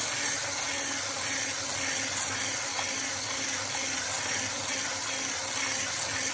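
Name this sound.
hand blender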